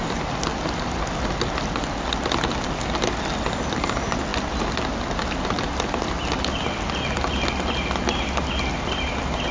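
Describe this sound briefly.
Steady rain, with many single drops landing close by as sharp ticks.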